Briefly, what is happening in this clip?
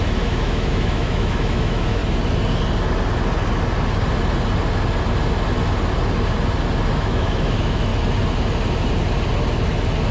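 Helicopter in flight heard from inside the cabin: loud, steady rotor and engine noise with a heavy low drone that never lets up.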